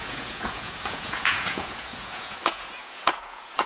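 A wooden baton striking the back of an axe head, driving the blade into an upright log: three sharp knocks about half a second apart, starting a little past halfway after a stretch of faint background noise.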